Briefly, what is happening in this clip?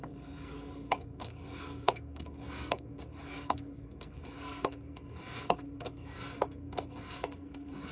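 Snap-off utility knife blade cutting through a stack of sticky-note paper along a steel ruler: a long run of short, scratchy cutting strokes and clicks, over a faint steady hum. Played back at double speed.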